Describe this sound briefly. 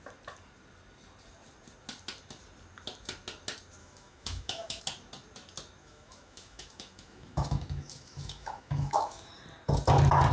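Flour being sifted through a metal sieve over a stainless steel bowl: faint, irregular light taps and clicks as the sieve is shaken and knocked against the bowl.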